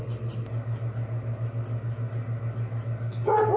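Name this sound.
dog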